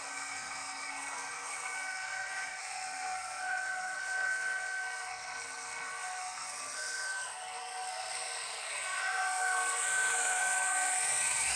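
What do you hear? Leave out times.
Handheld electric plunge router running with a steady high whine while its bit cuts a decorative groove into a wooden panel.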